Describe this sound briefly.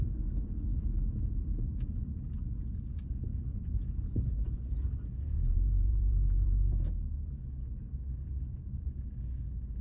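Car driving, heard from inside the cabin.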